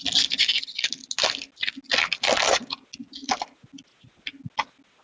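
Wrapper of a Black Diamond hockey card pack crinkling and tearing as it is ripped open, in a run of crackling bursts for about three and a half seconds, followed by a few light clicks of the cards being handled.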